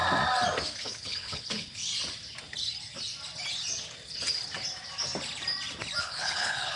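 Farmyard sounds: chickens clucking and small birds chirping, with a longer held call near the end. Scattered knocks come from goats moving and feeding in a wooden slatted pen.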